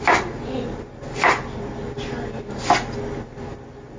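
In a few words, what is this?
knife chopping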